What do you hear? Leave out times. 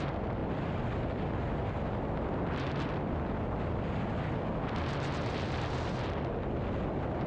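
Wind rushing over the microphone of a camera mounted on a hang glider in flight. A steady low rumble runs throughout.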